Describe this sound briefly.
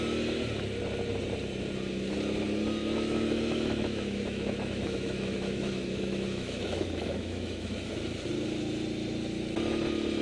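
A touring motorcycle's engine running while riding an unpaved track, its note rising and falling several times.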